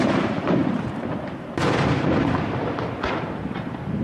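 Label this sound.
fireworks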